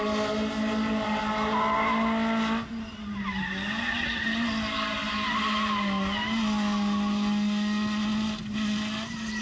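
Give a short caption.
Drift car engine held at high revs with the revs bouncing up and down as the car slides, tyres squealing and skidding.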